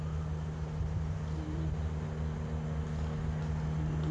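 Steady low hum and rumble of an engine or motor running, unchanging throughout.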